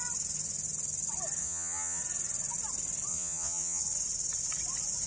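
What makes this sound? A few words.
insects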